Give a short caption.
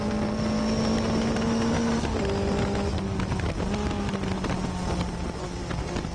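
1960 Cooper T53 Lowline single-seater's engine heard on board under hard acceleration. Its pitch climbs through the gears.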